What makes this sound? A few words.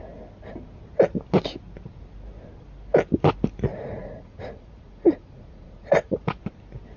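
sneeze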